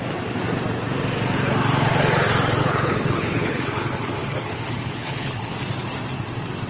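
A vehicle passing by: its noise swells to a peak about two seconds in and then fades, over a steady low hum.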